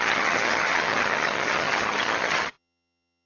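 Audience applauding steadily in a hall, cut off abruptly about two and a half seconds in, followed by silence.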